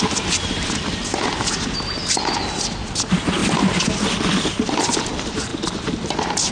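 Running footsteps of two people on a dirt trail covered in dry leaves: irregular footfalls, one after another.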